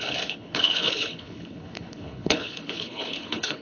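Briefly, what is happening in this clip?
Long steel spoon stirring milk in a metal pot, scraping against the pot to mix in the sugar.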